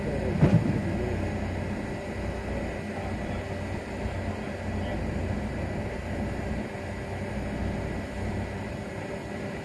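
Crane's diesel engine running steadily under load with a low hum, as it holds a 30-ton steel barge; a brief double thump sounds just under a second in.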